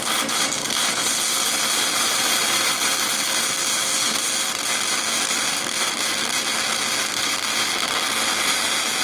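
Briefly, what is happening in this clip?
Arc welding a nut onto a broken stud in an exhaust manifold, to give a grip for backing the stud out.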